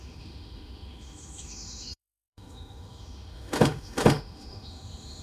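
Two sharp clicks about half a second apart as the doors of a Honda car are unlatched and opened, over faint bird chirps.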